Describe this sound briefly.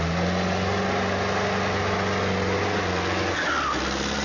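Tractor engine running hard at high revs, its pitch shifting up and down a little.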